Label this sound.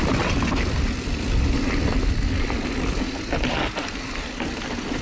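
mountain bike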